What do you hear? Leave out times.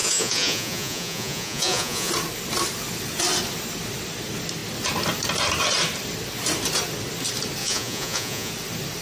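Steel tools and die parts clinking and clanking against the metal die box of a hose crimping machine during a die change.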